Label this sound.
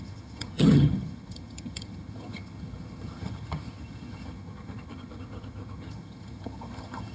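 squeaky toy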